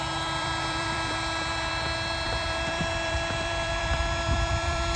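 Ozito powered air inflator running with a steady motorised hum and rush of air, filling the inflatable kayak's second air chamber; it stops abruptly near the end.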